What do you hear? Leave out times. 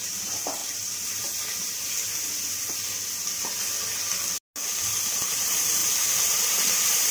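Sliced onions sizzling in hot oil and ghee in a pressure cooker.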